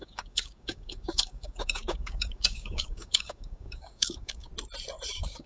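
Close-miked chewing of fried rice and braised pork intestines: a rapid, irregular run of wet mouth clicks. Near the end, chopsticks scrape rice from the bowl toward the mouth.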